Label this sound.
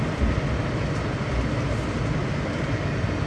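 aircraft cabin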